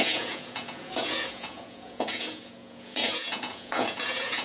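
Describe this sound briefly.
Metal spatula repeatedly scraping and knocking against a kadhai and a steel plate as fried soya chunks are lifted out, with hot oil sizzling faintly underneath.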